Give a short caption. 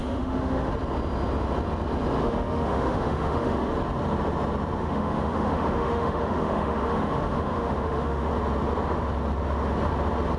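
Light-aircraft engine and propeller drone picked up by onboard cameras, in three cut-together clips.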